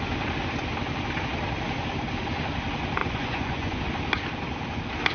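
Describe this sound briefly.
An engine running steadily, with sharp hammer blows on stone.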